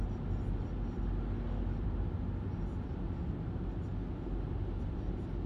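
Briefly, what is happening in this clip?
Steady road and engine noise heard inside a car cruising along a two-lane road.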